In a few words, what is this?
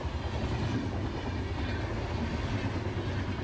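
train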